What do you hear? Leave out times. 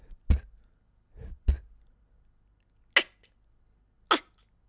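Beatboxed mouth-percussion sounds recorded one at a time with pauses between.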